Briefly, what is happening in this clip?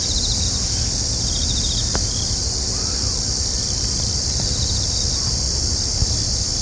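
Steady high-pitched insect chorus.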